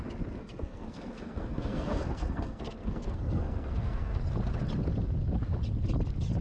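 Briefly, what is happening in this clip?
Wind buffeting the microphone of a GoPro Hero 9 on a downhill mountain bike at speed, over a steady rumble of tyres on a dirt trail, with frequent sharp clicks and rattles from the bike over rough ground.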